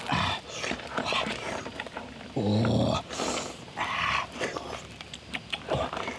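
Boiled mud crab shells cracking and crunching as they are pulled apart by hand and chewed, in a run of sharp clicks and snaps. About two and a half seconds in there is a short low grunt from the eater.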